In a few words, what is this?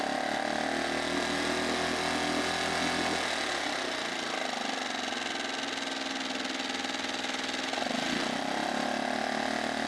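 outboard motor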